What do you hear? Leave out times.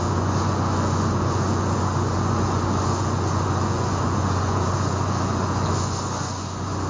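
Steady, loud engine-room machinery drone with a constant low hum and an even hiss.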